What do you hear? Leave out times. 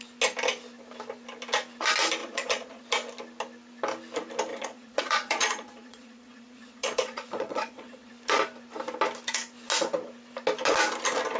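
Irregular metallic clinks, taps and scrapes as steel mower-deck brackets, bolt and nut are handled and fitted together by hand, coming in clusters with short pauses. A steady low hum runs underneath.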